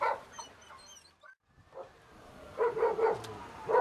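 A dog barking in short bursts: a couple of barks at the start, then a quick run of barks about three seconds in.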